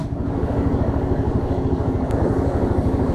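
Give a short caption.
Motorcycle engine running at a steady, even pace while riding uphill, over a steady rumble of road and wind noise.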